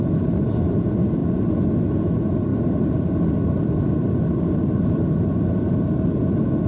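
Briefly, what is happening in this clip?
Steady cabin noise of a jet airliner at climb power just after takeoff, heard from a window seat: a deep, even rumble of engines and airflow with faint steady whining tones above it.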